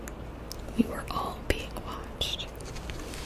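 A woman whispering softly close to the microphone, with a couple of small mouth clicks.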